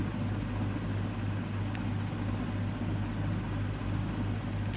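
Steady low background hum, with a couple of faint clicks.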